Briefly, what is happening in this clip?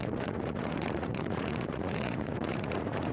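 Steady, loud wind rush on the microphone of a camera mounted on a bicycle, mixed with the bike's tyres rumbling over a gravel road.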